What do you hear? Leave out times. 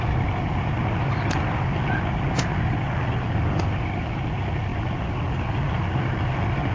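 A steady low engine hum, with a few faint clicks.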